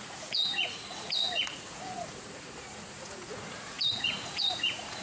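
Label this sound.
bird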